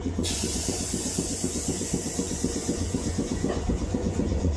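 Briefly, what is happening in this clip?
Cab running noise of an Iyo Railway Moha 50 streetcar travelling on street track: a steady motor and wheel hum with a fast, even pulsing.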